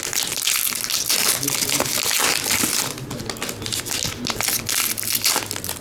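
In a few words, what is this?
foil wrapper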